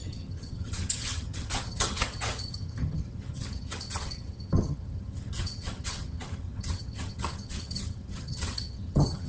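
Cats pouncing and leaping at a feather wand toy: scattered light clicks and rustles, with a soft thump about four and a half seconds in and another near the end.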